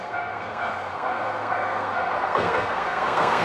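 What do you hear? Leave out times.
Japanese level-crossing warning bell ringing its steady, rapid two-tone 'kan-kan' beat.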